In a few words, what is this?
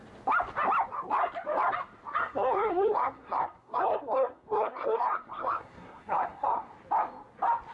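dog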